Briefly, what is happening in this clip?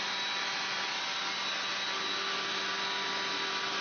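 Hair dryer running steadily: a continuous rush of air with a high motor whine and a low hum underneath.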